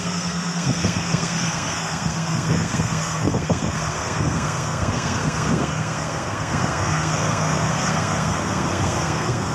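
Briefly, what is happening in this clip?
Turbofan engines of a Lion Air Boeing 737 running at taxi power as the jet turns on the runway: a steady jet whine with a high whistle over a broad rush of noise.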